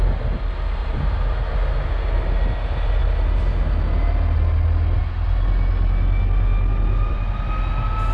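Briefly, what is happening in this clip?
Class 69 diesel locomotive 69002, with its EMD 12-710 V12 two-stroke engine, slowly hauling a long train of yellow engineering flat wagons: a steady, loud low engine rumble over the continuous rolling of wagon wheels on the rails. High whining tones slide slowly up in pitch through the passing.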